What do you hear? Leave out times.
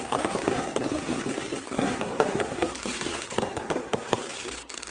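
Fireworks crackling and popping in a dense, continuous stream over a crowd's voices.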